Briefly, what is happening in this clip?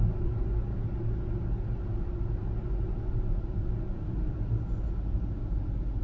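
Car driving along.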